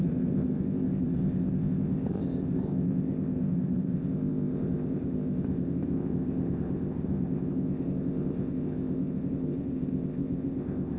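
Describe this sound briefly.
Wind rushing over the microphone at cruising speed, over the steady hum of a Triumph Tiger 800 XC's three-cylinder engine.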